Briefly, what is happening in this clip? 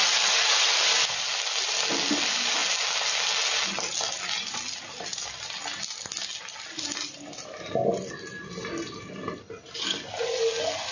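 A chicken kari dosa, just flipped topping side down (egg and chicken curry) onto a hot iron tawa, sizzling.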